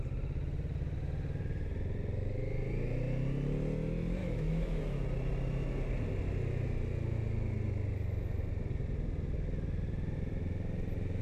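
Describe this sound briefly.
Kawasaki Z650's parallel-twin engine running while riding in traffic.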